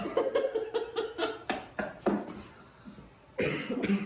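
Men laughing in a quick run of short bursts, then a louder burst about three and a half seconds in.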